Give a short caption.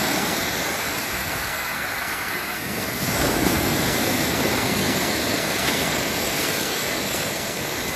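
Sea surf breaking on a pebble beach, a steady rush of water.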